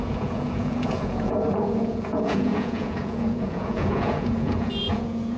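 John Deere 350G excavator's diesel engine and hydraulics running steadily, heard from inside the cab, with loud knocks and clatter of rip rap rocks tipped from the bucket into a dump truck bed, about one to two seconds in and again near the end.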